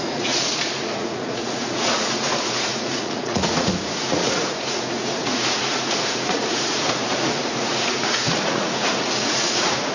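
Packing material in a cardboard box rustling and crackling continuously as it is handled and pulled loose, with a few sharper knocks, the clearest about three and a half seconds in.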